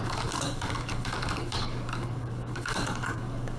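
Typing on a computer keyboard: irregular keystrokes in short quick runs, with pauses between them.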